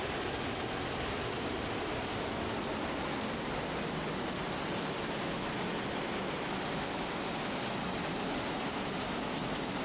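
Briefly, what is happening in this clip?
Mountain river rushing over rapids and small cascades in a rocky gorge: a steady, unbroken rush of water.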